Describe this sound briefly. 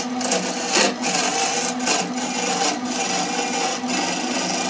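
Turning tool cutting into a spinning wood blank on a BURT wood lathe: a continuous rough scraping of the steel against the wood, over the steady hum of the lathe's motor.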